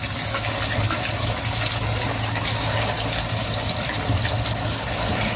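Marinated chicken pieces deep-frying in hot oil in a steel kadai: a steady sizzle with small scattered pops.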